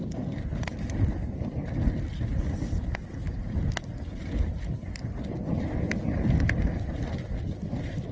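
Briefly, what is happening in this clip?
Jetboil camping stove's gas burner running steadily, with wind rumbling on the microphone.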